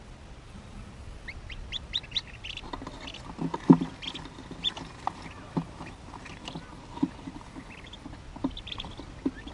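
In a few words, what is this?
ducklings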